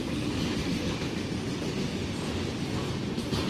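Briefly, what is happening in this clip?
Autorack freight cars rolling steadily past close by: a continuous rumble of steel wheels on the rails with scattered sharp clicks as the wheels pass.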